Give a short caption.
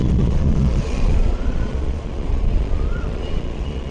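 Wind buffeting a phone's microphone.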